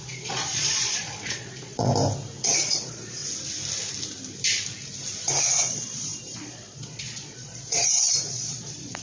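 Plastic spatula scraping and knocking against a black wok in about six short strokes, scooping out dry, crisp-fried fenugreek greens.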